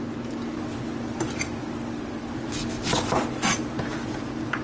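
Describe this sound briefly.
Chef's knife chopping through bunches of green beans onto a wooden cutting board, trimming off the stem ends.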